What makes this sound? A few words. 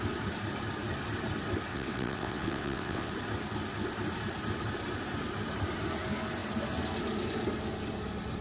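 outboard engine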